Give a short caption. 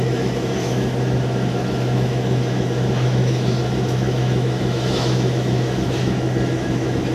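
Diesel locomotive engine running steadily, a constant low drone heard inside the cab.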